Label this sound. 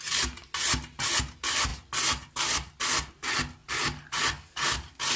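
box grater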